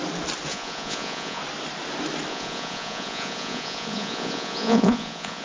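Flying insect buzzing: one short, loud buzz about four and a half seconds in.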